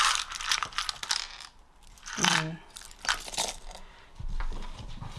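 Small buttons and mini pegs rattling and clattering in a small plastic box as it is shaken and tipped out onto a paper page, in several short rattles and clicks.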